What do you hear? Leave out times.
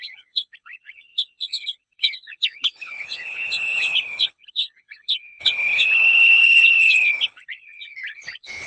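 Crested partridge (roul-roul) calling.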